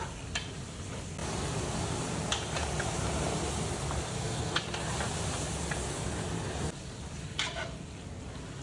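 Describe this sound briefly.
Spiced masala and meat sizzling in a large aluminium cooking pot while a metal ladle stirs, with sharp scrapes and clinks of the ladle against the pot now and then.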